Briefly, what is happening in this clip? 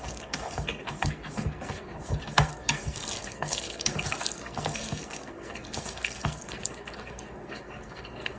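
Eating sounds at the table: a metal spoon clinking against a steel bowl of cold soup, and small wet clicks of chewing throughout.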